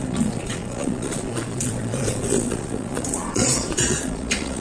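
Mealtime sounds: small clinks of a metal spoon against stainless-steel bowls and plates, over a low steady hum. About three and a half seconds in there is one louder, sharp sound, with a smaller one just after.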